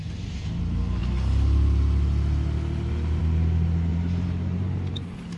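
A car's engine running close by in a parking lot, a low steady hum that swells over about a second, holds, then fades away near the end, like a vehicle moving past.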